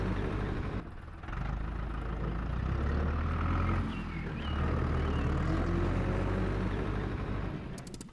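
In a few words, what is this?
engine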